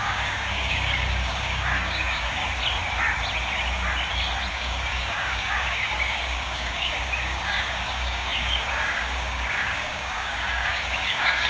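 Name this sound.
birds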